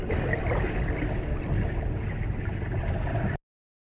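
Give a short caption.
Water gurgling and bubbling in a saltwater reef aquarium over a steady low hum.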